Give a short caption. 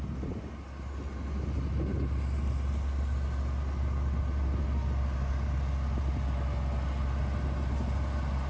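Komatsu motor grader's diesel engine running steadily under load as its blade pushes and spreads gravel, a deep steady drone over a rush of gravel noise.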